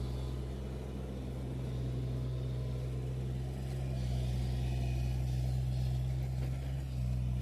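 Mini excavator's diesel engine running steadily under light digging load, a constant low hum.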